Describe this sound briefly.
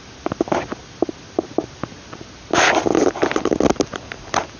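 Scattered clicks and rustling.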